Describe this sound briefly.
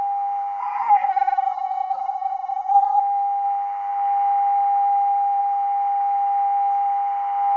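RWM time-signal station's unmodulated carrier received on a Degen DE1103 shortwave radio, heard as one steady whistle-like tone over band hiss.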